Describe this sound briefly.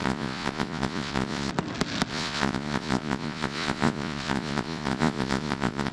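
Fireworks display.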